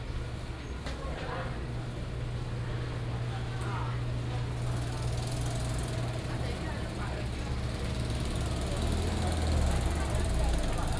埔心新興街, Yangmei Dist. - walking in the traditional market area
walking in the traditional market area, Ready to operate in the market
Taoyuan City, Taiwan, 26 August 2017, 06:31